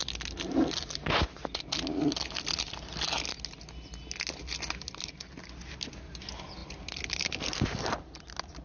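Crinkling and rustling of objects being handled and rummaged through, with two sharper knocks, one about one and a half seconds in and one about seven and a half seconds in.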